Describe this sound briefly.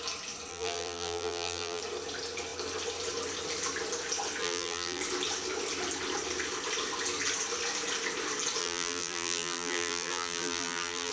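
Water running steadily from a chrome two-handle mixer tap into a ceramic washbasin, splashing near the open drain as it runs away.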